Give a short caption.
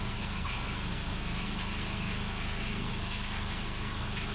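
Indoor spin bike's flywheel whirring steadily as it is pedalled, with a few light clicks.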